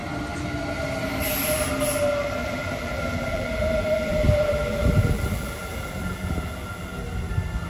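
Kintetsu electric express train braking into the platform: its motor whine slowly falls in pitch as it slows, over running rumble and a thin steady squeal. A few louder low thumps come about four and a half to five and a half seconds in.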